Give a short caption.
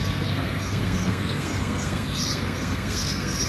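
Small birds chirping in short, repeated calls throughout, over a steady low hum.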